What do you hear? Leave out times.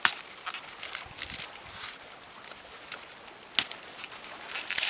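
Coconut husk being levered off on a sharpened stake.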